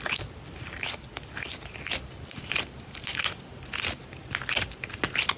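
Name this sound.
slime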